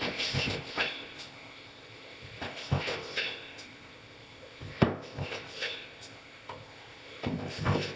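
Wexxar BEL 290H automatic carton-handling machine cycling: a steady machine hum with irregular metallic clanks, clacks and short hisses as its mechanism works the cartons, coming in bursts a second or two apart.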